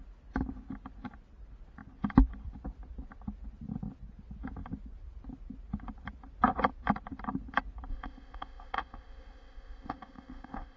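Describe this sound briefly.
Handling noise from a camera being carried and jostled: irregular clicks, knocks and rubbing over a low rumble.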